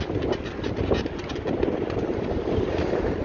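Bicycle rolling along a paved street, heard from a handlebar-mounted camera: steady tyre and wind rumble with irregular rattling and clicking from the bike's frame and mount.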